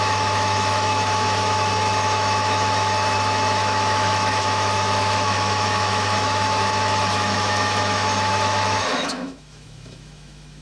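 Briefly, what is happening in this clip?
Metal lathe running at speed: a steady motor and drive hum with a constant high whine.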